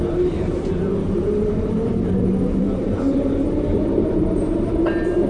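Detroit People Mover car, a linear-induction-motor train, running along its elevated track, heard from inside the car. A steady rumble carries a droning hum that shifts in pitch, with a brief higher tone about four and a half seconds in.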